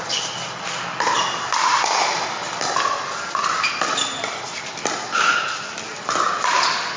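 Pickleball rally: hard paddles striking the hollow plastic ball in a fast exchange at the net, about a dozen sharp pocks with a short ringing ping, irregularly spaced, mixed with ball bounces on the court.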